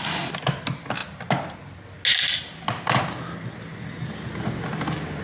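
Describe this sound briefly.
Irregular clicks and taps of a Phillips screwdriver and small screws against the plastic bottom case of an Asus F555L laptop as the case screws are taken out and set down.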